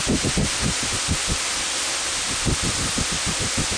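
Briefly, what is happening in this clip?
Wind buffeting the microphone of a motorcycle-mounted camera while riding slowly: a steady hiss broken by irregular low thumps and rumbles.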